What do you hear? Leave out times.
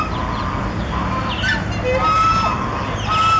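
Waterfowl calling.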